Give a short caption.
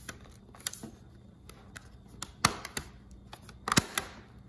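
LG Gram laptop's bottom casing snapping into place as it is pressed down along its edges.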